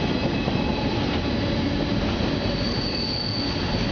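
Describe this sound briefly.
Freight train running at speed, heard from aboard one of its cars: a loud, steady rumble and rattle of wheels on rail.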